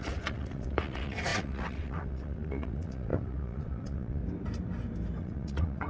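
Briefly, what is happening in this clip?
Camshaft being slid by hand into the cam bearings of a Ford 5.0 V8 block: scattered light metallic clicks and knocks as the lobes and journals pass through the bores, over a steady low rumble.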